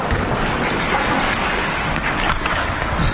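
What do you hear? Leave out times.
Hockey skate blades scraping and carving across the ice, with a few sharp clicks of sticks on the puck.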